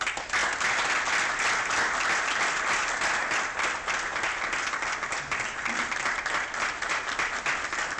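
An audience applauding: many hands clapping together, breaking out all at once and keeping up steadily.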